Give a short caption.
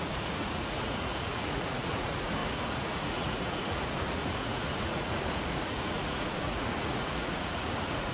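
Power grinder grinding the striking surface of a hardened steel farrier's tool (a punch or fuller), a steady hiss of steel on the abrasive. It rounds the face into a dome side to side so that no sharp edge is left to chip off.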